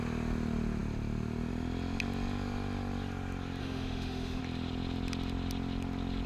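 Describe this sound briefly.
Yamaha Cygnus scooter's single-cylinder engine idling at a light.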